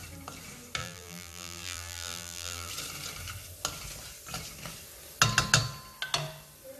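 Mustard seeds and lentils sizzling in hot coconut oil in a stainless steel kadai, stirred with a wooden spatula that scrapes against the pan. About five seconds in there is a brief, louder clatter of knocks.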